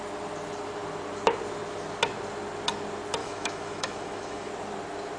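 A myna pecking at its own reflection in window glass: six sharp, irregular taps of beak on glass within about two and a half seconds, the first the loudest, over a steady background hum.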